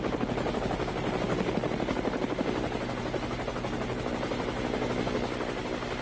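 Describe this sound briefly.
Helicopter running steadily, its rotor blades chopping fast and evenly over a thin, steady high whine.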